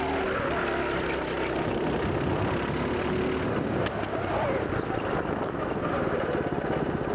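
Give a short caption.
9 hp kart engine running at lap speed, its pitch rising and falling through the corners.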